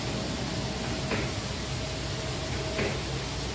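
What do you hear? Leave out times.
Automatic car wash gantry spraying water over a car.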